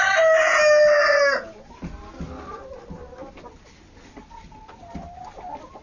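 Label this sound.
rooster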